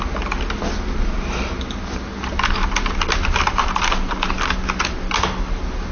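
Computer keyboard typing: a quick run of keystrokes beginning about two and a half seconds in and lasting about three seconds, with one louder keystroke near the end, over a faint steady low hum.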